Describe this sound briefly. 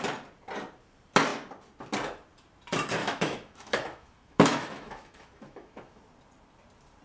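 Lego bricks being pulled apart and dropped onto piles of loose plastic bricks: irregular bursts of plastic clicking and clattering.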